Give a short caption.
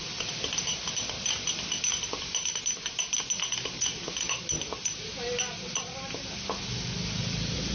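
Whole black peppercorns being pounded in a stone mortar with a pestle: quick runs of sharp clinking strikes, each ringing briefly, in two spells.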